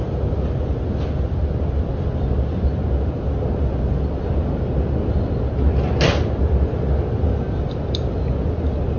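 Scattered light clicks of small steel parts of a door regulator mechanism being handled and fitted together by hand, the sharpest about two-thirds of the way through, over a steady low hum.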